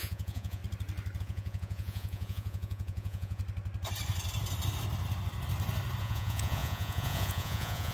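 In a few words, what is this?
vehicle engine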